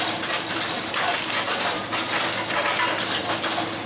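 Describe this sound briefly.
Heizohack 6-300 drum wood chipper, driven by a Valpadana tractor, chipping crane-fed brush and branches: a dense crackle of snapping, splintering wood over a steady hum, with chips rattling out of the discharge spout.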